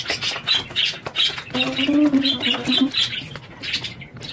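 A deck of tarot cards being shuffled by hand: a quick, irregular run of papery flicks and rustles. A short, steady low hum sounds in the middle, from about two seconds in to about three.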